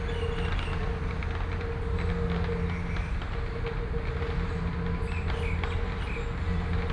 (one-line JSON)
{"title": "左營區菜公里, Kaohsiung City - in the Park", "date": "2014-06-15 18:33:00", "description": "in the Park, Birdsong, Traditional temple festivals, Fireworks sound, Traffic Sound\nSony PCM D50+ Soundman OKM II", "latitude": "22.67", "longitude": "120.31", "altitude": "9", "timezone": "Asia/Taipei"}